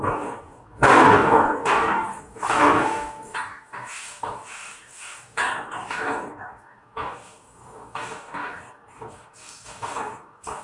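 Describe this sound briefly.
Irregular knocks, clatters and rustling from hands working wires in a metal electrical breaker panel.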